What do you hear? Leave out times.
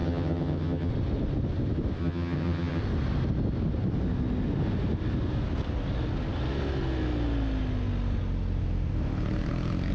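BMW R 1250 GS boxer-twin engine running on the move, its note rising and falling several times as the rider accelerates and eases off.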